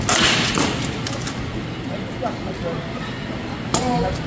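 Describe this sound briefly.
Rattan weapons striking armor and shields in SCA heavy combat.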